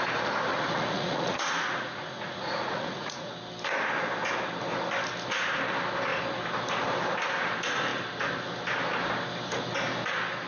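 Irregular metallic clanking from inside a rotary kiln drum, the interwoven kiln chains lining it knocking as the drum turns, over a steady machinery hum.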